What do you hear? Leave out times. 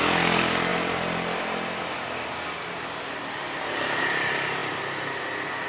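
A motor vehicle passing close by on a city street.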